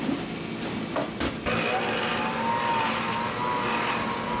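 Oster electric hand mixer beating brownie batter in a bowl. A couple of knocks as it is handled, then the motor switches on about one and a half seconds in and runs steadily with a slightly wavering whine.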